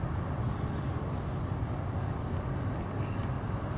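Steady low outdoor rumble, with a few faint snips of aviation tin snips cutting through a plastic flashing corner near the start and a little past three seconds in, and a sharper snip at the very end.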